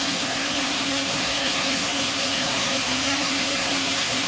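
Range hood fan running over the stove: a steady whir with a constant low hum.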